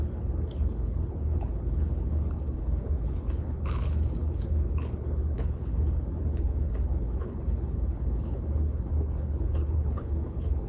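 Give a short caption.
A person biting and chewing thick pan pizza crust close to the microphone.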